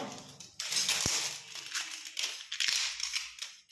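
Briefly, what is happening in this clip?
Handling noise: the phone's microphone rubbing and scraping against a cotton shirt.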